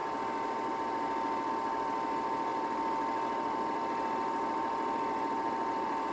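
8mm film projector running: a steady mechanical whir with a constant high whine.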